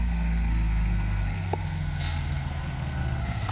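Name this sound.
fire truck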